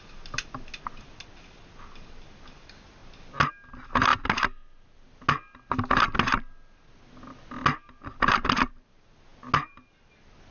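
Airsoft rifle shots: sharp snapping cracks, some single and some in quick bursts of three or four, about seven groups spread over the second half.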